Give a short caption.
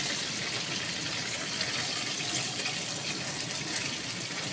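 Tofu blocks frying in hot oil in a wok: a steady sizzle and spatter.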